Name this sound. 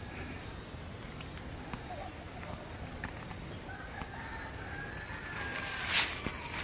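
rooster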